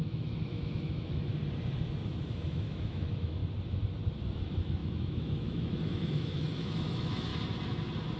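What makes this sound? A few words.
air blower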